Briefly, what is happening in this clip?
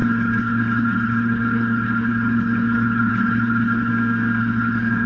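Skywalker X8 flying wing's motor and pusher propeller droning steadily in flight, picked up by its onboard camera, over a low rush of wind.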